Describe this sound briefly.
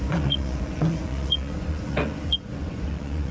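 John Deere 75 P-Tier mid-size excavator running steadily as its hydraulics rotate and tilt an Engcon tiltrotator bucket.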